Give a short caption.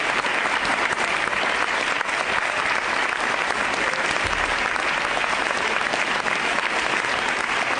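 Audience applauding steadily: dense, sustained clapping from a large crowd of hands.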